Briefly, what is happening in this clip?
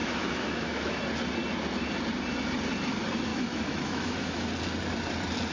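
Northern Ireland Railways Class 450 'Castle' diesel-electric multiple unit running under power as it departs the station and passes, its English Electric diesel engine giving a steady low drone that grows heavier as the train gathers speed.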